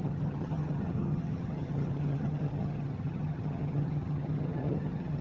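Yamaha SZ single-cylinder motorcycle engine running steadily at low road speed, with wind and road noise on the action camera's microphone.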